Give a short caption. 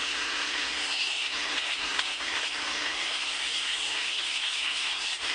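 Hand-held power grinder with a trimming disc cutting into a cow's hoof horn: a continuous, steady rasping grind.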